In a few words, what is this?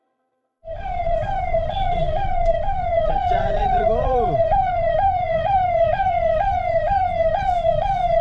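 ambulance siren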